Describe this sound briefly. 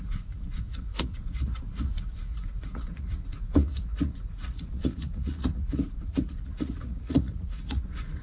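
Irregular small clicks and rubbing from a hand working air-line fittings and hoses loose behind a truck's dash panel.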